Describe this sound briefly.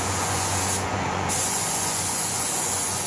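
Gravity-feed paint spray gun hissing as compressed air sprays the paint, over the steady hum of the spray booth's fans.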